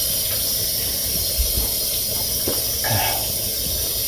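Steady hiss with a few faint, low gulps of a person drinking water from a mug.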